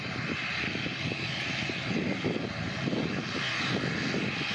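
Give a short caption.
Twin-turboprop ATR 72 airliner's engines and propellers running as it moves along the runway for departure: a steady, loud hiss over a pulsing lower drone.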